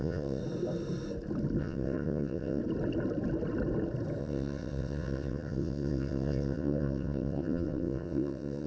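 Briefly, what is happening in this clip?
Underwater rumble of water washing over a diver's camera.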